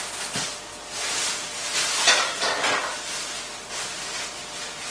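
Rustling and light clatter of kitchen items being handled, in several short passages, loudest about two to three seconds in.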